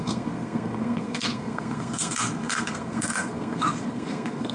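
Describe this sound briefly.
Close-up eating sounds of a person chewing and smacking on sauced crab meat, mixed with sharp clicks and crackles from crab legs being handled. They come in scattered clusters with quieter stretches between.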